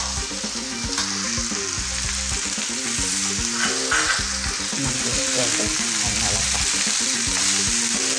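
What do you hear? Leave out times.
Rice and vegetables sizzling steadily in butter in a non-stick frying pan while cooked rice is added and stirred in with a spatula. A few sharp utensil clicks against the pan and plate come through.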